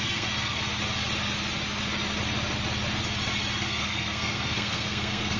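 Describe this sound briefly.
A 36-inch sawmill band saw running steadily, a low hum under a constant hiss, as a board of kapok (randu) wood is fed through the blade.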